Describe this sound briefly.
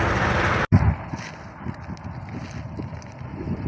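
An engine running steadily.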